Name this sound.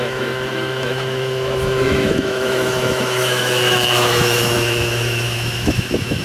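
engine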